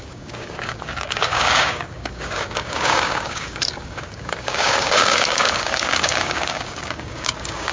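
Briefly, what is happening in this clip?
Cardboard and packaging rustling and crinkling as a hand rummages in a plastic basket of cat-food supplies, with scattered sharp clicks and knocks.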